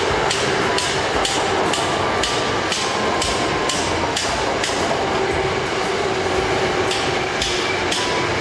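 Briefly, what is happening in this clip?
Construction hammering.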